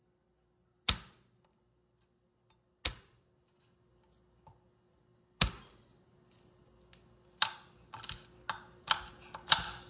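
Kitchen knife on garlic cloves against a plastic cutting board: three sharp knocks about two seconds apart as the blade is pressed and smacked flat onto cloves to crush them, the third the loudest, then a quicker run of lighter knife clicks on the board as the cloves are cut and peeled near the end.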